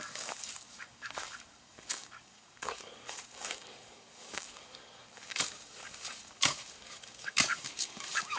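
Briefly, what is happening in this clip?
Pekin ducks quacking and chattering while they forage, with scattered short clicks.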